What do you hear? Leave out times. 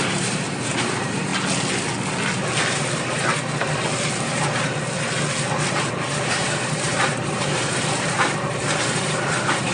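Restaurant kitchen at work: a steady rushing noise.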